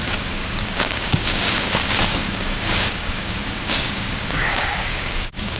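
Dry leaf litter rustling and crackling in a few short, uneven bursts over a steady outdoor hiss.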